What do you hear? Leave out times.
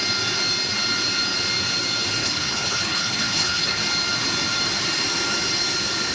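AV-8B Harrier's Rolls-Royce Pegasus turbofan running on deck as the jet taxis past: a steady jet whine with several high tones over a rushing roar of exhaust.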